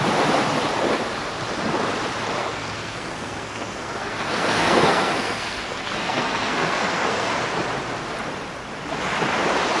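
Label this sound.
ocean waves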